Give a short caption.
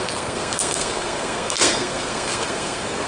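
A puppy gnawing on a hard chew bone: irregular sharp crunches and clicks of teeth on the chew, about a dozen of them.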